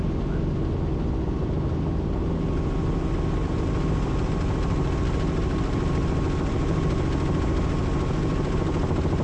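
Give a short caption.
Helicopter engine and rotor noise inside the cabin in flight: a steady drone with steady low tones.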